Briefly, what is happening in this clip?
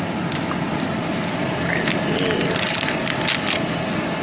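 Steady background hum of a supermarket's refrigerated aisle.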